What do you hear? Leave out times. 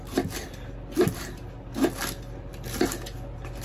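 Kitchen knife slicing wild onion stalks on a bamboo cutting board.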